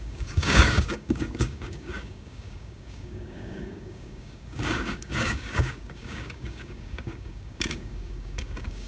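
Handling noise from fingers working a small EEPROM chip and a TV mainboard on a table: brief rubbing and scraping scuffs, the loudest about half a second in, another cluster around five seconds in, and a short sharp tick later on.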